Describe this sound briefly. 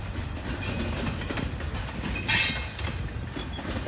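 Double-stack intermodal freight cars rolling past with a steady low rumble of wheels on rail.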